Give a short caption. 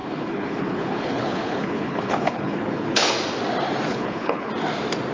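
Draw balls clattering as they are stirred in a container, a rapid run of clicks and knocks, over steady background room noise.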